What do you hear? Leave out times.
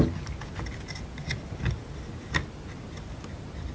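Irregular small clicks and taps of wooden model-kit parts being handled and pressed together, as a tight-fitting piece is worked into place.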